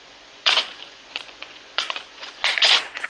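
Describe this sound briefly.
Acrylic paint containers being picked up and set down on a tabletop: a string of sharp, irregular clicks and knocks.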